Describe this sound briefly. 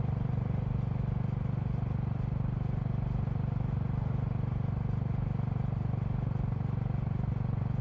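Honda GB350's air-cooled single-cylinder engine and exhaust running steadily as the motorcycle is ridden along the road, with a low, even note.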